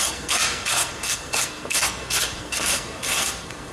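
Aerosol lubricant spraying in short hissing bursts, about ten of them at roughly three a second, stopping about three and a half seconds in.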